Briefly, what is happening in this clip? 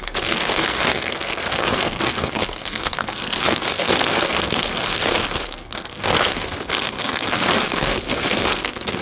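A clear plastic bag crinkling and rustling as hands rummage through it and handle the small packets of diamond painting drills inside.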